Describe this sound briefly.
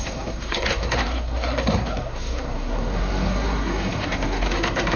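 Automated side-loader garbage truck's diesel engine running as it drives up the street and pulls in beside the carts, with several short, sharp air-brake hisses as it slows and stops.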